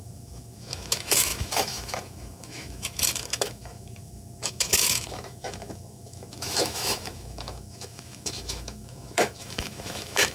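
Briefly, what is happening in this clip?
Handling noise of foam board and a clamped PVC strip being adjusted by hand: scattered light clicks, taps and scrapes.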